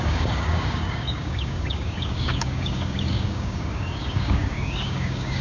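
Small birds chirping repeatedly in short, quick rising calls, over a faint low rumble of wind.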